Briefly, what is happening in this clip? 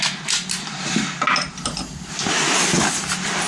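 Hand tools clinking and knocking against metal while trying to reach a tight header bolt.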